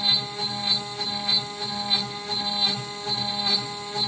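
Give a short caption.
CNC router spindle running with a steady whine while its bit pockets out a wooden board.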